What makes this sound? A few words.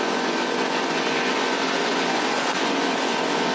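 tent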